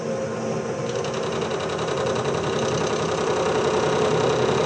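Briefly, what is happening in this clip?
Small metal lathe running with a steady motor and gear hum while a vise jaw is turned in the chuck to cut grip grooves into its face.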